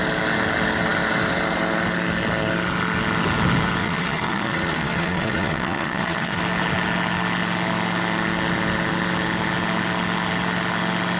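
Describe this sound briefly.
Flex-wing microlight trike's engine and propeller running steadily in cruise, with air rushing past the microphone.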